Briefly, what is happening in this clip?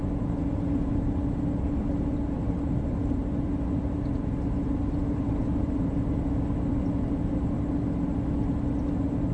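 Inside a tractor-trailer's cab at highway speed: the truck's engine and tyres make a steady drone over a low road rumble, without change.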